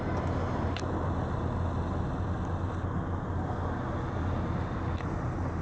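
Steady low outdoor rumble with a faint click about a second in.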